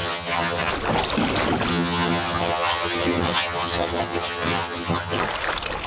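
Water lapping against the hull of a bass boat, an uneven run of small splashes and light slaps.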